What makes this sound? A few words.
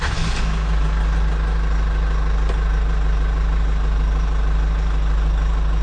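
engine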